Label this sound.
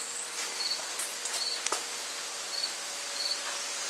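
cricket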